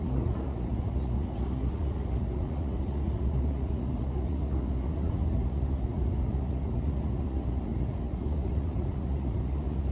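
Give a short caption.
Steady low rumble of heavy demolition equipment, heard through closed window glass, with no distinct knocks or breaks.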